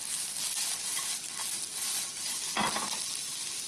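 Golden-browned potato gnocchi, sliced chestnuts, shallots and garlic sizzling in hot oil in a sauté pan as they are stirred. A single sharp knock comes a little under three seconds in.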